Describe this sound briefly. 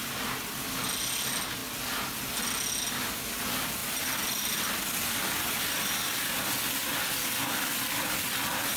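Hand chain hoist being pulled to lower a drum mixer head, its chain rattling over the hoist with rapid ratchet-like clicking.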